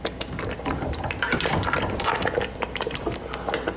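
Thick spinach-and-mutton curry bubbling and spluttering in a metal pot as it is stirred with a plastic spatula: irregular wet pops and crackles.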